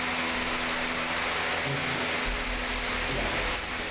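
Steady loud rushing background noise with a low hum underneath, like room ventilation or fan noise, with no speech.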